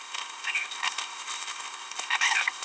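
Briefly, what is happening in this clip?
Plastic pieces of a Lingyun speedcube, fitted with Lubix torpedoes, clicking and snapping into place as the cube is reassembled by hand.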